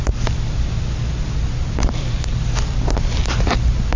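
Steady low hum and hiss inside a parked airliner's cabin, with a few short clicks and taps scattered through it.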